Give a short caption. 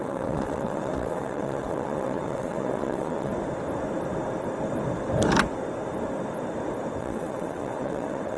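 Steady road and engine noise heard from inside a car cruising on a highway.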